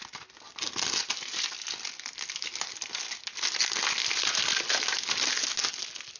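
Plastic shrink-wrap crinkling and tearing as it is peeled off a CD jewel case, with a sharp click a little before the end.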